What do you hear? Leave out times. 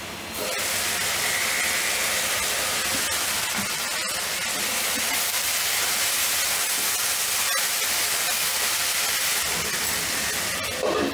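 Chopped tomatoes and onions sizzling in hot oil in a kadhai.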